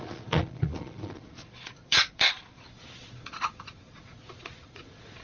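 Sharp knocks and clicks of objects being handled: one knock about half a second in, then two loud clacks in quick succession a little later, and a few lighter ticks after them.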